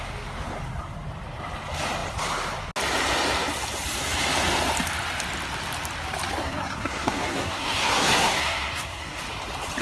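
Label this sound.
ocean waves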